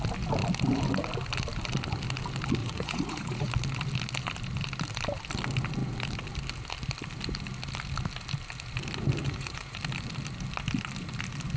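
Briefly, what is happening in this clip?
Seawater heard through a camera held underwater while snorkeling.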